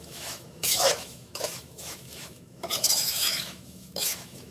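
Metal spoon scraping and turning a coarse, crumbly mixture of roasted moong dal, sugar and nuts against the sides of a metal kadhai. There are several uneven scraping strokes, the loudest about three seconds in.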